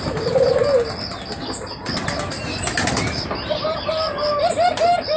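Caged hill myna making soft low calls, with a rapid flutter of wing beats about one and a half seconds in that lasts about a second and a half, then a string of short soft notes.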